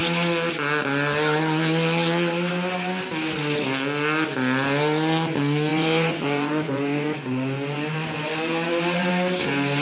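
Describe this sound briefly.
Turbocharged 13B bridgeport rotary engine in a Toyota KE25 Corolla held at high revs through a long burnout.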